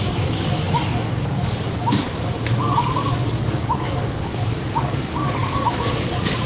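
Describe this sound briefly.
Outdoor ambience.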